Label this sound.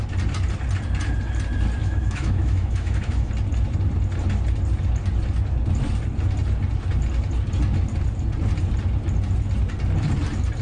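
vehicle engine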